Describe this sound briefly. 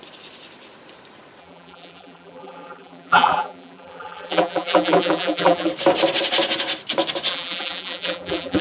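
Bristle brush scrubbing acrylic paint and gel medium across paper on a board, in two long spells of quick strokes.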